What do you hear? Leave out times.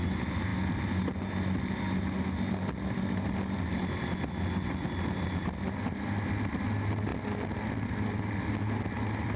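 4.2-litre race boat engine running hard through open exhaust stacks, with wind and water rushing past.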